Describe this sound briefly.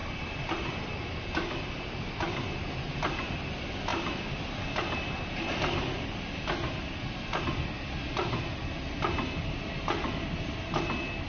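Full rotary die cutting machine running.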